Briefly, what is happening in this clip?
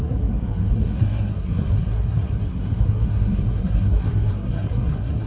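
Steady low rumble of downtown street noise, with a CTrain light-rail train approaching along the street-level tracks.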